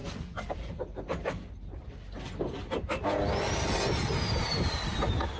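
Irregular knocks of a claw hammer striking and nailing timber shuttering boards. From just past the middle, a steadier engine-like sound joins in, with a high whine that slides slowly down in pitch.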